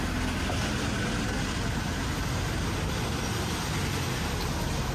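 Steady road traffic noise from cars passing along a city street, a constant low rumble without distinct events.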